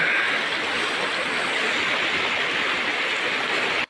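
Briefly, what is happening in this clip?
Rocky mountain river rushing over stones, a steady wash of flowing water.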